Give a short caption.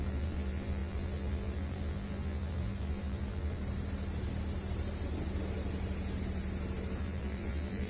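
Four-fan hadamba cutter-thresher running steadily: a dense rushing noise from its fans and drum over a low, steady engine hum.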